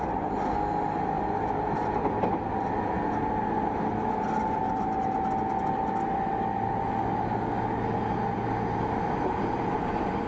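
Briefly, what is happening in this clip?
Running sound of an E217 series electric multiple unit heard inside a MoHa E216-2000 motor car: traction motor hum and wheels on the rails in a steady drone while the train runs along.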